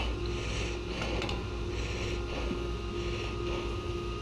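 Steady low mechanical hum with a faint steady tone above it, and a couple of light clicks about one and a half seconds in.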